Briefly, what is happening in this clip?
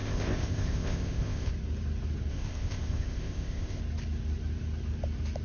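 Inside a moving London bus: the engine's steady low drone, with frequent clicks and rattles from the body and fittings.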